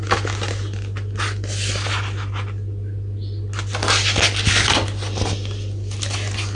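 Pages of a paperback picture book being handled and turned: a run of paper rustles and crinkles with small clicks, loudest about four seconds in.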